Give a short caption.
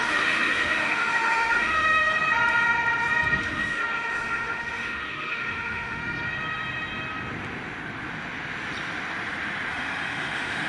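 German two-tone emergency siren (Martinshorn) alternating between its two notes on an ambulance, fading as the vehicle drives away.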